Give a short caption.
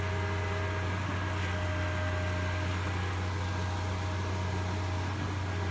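Putzmeister 38-metre Z-boom concrete pump truck running steadily while pumping concrete.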